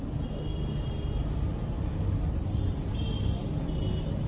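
Steady low rumble of street traffic, with a few short, thin high-pitched tones about a second in and again near the end.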